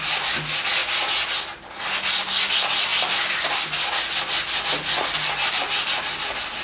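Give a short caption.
Sandpaper being rubbed by hand over the varnished wooden apron of a table in rapid back-and-forth strokes.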